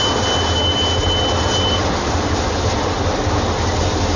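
Steady machine hum with a constant hiss over it, and a thin high whine that stops about halfway through and briefly returns near the end.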